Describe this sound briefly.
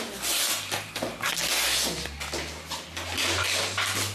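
Gift-wrapping paper being torn and crumpled by hand as a present is unwrapped, in a series of rustling rips.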